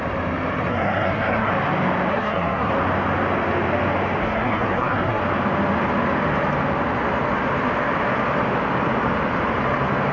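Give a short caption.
Road traffic on the street going by as a steady rush of tyre and engine noise.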